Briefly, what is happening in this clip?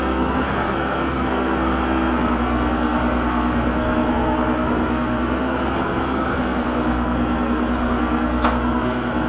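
Case backhoe's engine running steadily while the hydraulic boom works, its pitch dipping and rising a little a few times. A few sharp clacks of metal or tool strikes.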